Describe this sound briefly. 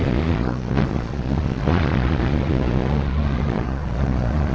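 Wind buffeting the microphone of a camera mounted outside a moving car, over a steady low rumble of tyres on the road at about 30 to 45 km/h, with a few short knocks from bumps in the surface.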